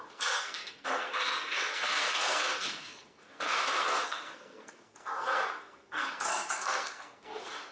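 Irregular rustling and scraping of network cable and pull string being handled and dragged through a drop ceiling, in several uneven bursts, the loudest a little over one and a half seconds in.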